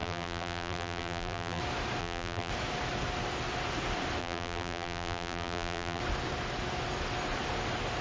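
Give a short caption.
Fast, high river water rushing over rapids, a steady, even noise.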